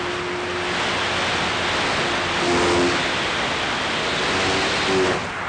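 RC P-51 model plane's motor and propeller running in flight, heard from its onboard FPV camera, under heavy wind rush on the microphone. The motor's hum changes pitch about two and a half seconds in and again near the end.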